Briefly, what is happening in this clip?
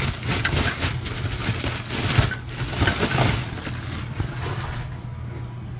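Bubble wrap crinkling and crackling as it is handled and pulled off a part by hand.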